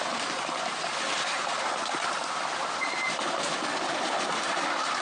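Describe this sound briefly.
Ride-on miniature railway train rolling along the track.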